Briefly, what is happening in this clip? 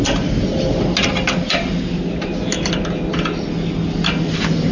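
Irregular small clicks and light metallic taps of hand-work on an engine's individual throttle bodies and their fittings, over a steady low hum.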